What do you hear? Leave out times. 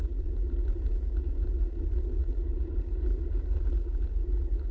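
Steady rumble of a bicycle rolling over a packed dirt trail, heard through a handlebar-mounted camera: tyre and frame vibration mixed with wind on the microphone, with a few small clicks and rattles.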